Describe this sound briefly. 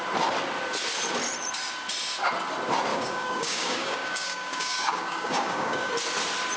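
Forge shop noise from an induction bar-heating and forging line: continuous metallic clatter and knocking with hiss, over a steady high whine.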